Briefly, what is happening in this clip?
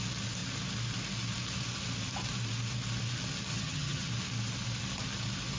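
Rice vermicelli and cabbage sizzling in a frying pan as they are stirred and tossed with wooden chopsticks: a steady frying hiss over a low steady hum.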